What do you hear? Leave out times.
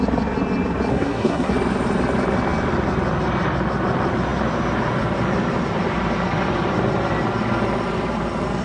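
Firefighting helicopter flying low overhead: a steady rotor and turbine drone that slowly rises and falls in pitch as it passes.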